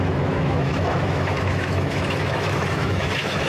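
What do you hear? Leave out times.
Wrecking-ball demolition of a concrete building: a heavy machine's engine runs steadily underneath while concrete and debris crash and clatter down continuously.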